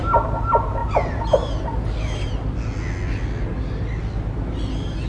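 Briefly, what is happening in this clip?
Wild birds calling in a marsh.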